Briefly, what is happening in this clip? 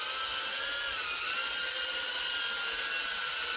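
Sharp single clicks at irregular intervals.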